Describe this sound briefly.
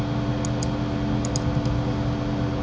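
Computer mouse and keyboard clicks.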